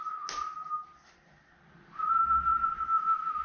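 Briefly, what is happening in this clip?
A person whistling two long, steady notes at the same pitch to call a puppy.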